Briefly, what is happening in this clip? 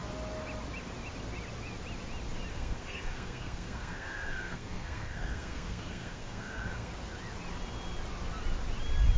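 Outdoor birdsong: many short chirps and calls from several birds.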